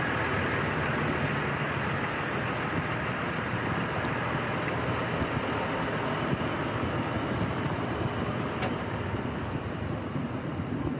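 Steady rumble of diesel tractor and truck engines idling close by.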